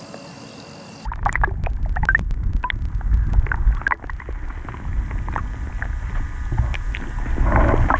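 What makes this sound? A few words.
underwater water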